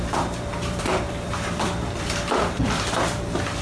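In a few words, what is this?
walker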